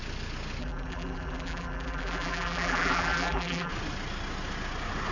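Road vehicles passing along a highway close by, a steady engine and tyre rumble that swells as each goes past, loudest about three seconds in and again near the end as a white Mahindra Bolero SUV approaches.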